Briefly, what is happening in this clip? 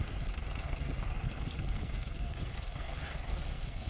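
Small orchard tractor's engine running steadily, with scattered sharp crackles from a burning pile of pruned olive branches.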